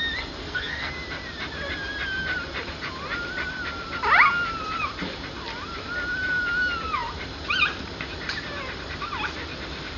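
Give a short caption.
A litter of five-day-old Kooikerhondje puppies squeaking and whimpering while nursing. Their thin, high calls slide up and down in pitch and overlap almost without a break.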